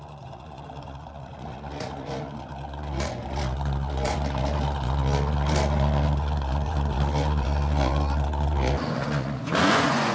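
Car engines running, a deep steady rumble that cuts off about nine seconds in, followed by a loud rush of engine noise about ten seconds in as a car revs or drives past.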